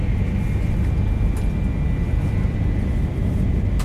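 Inside the passenger car of a Yamagata Shinkansen Tsubasa train running on the line, a steady low rumble with a faint high whine, and a sharp click about four seconds in.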